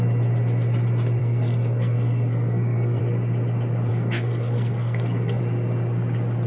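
A steady low hum with a faint hiss, broken by a few faint clicks partway through.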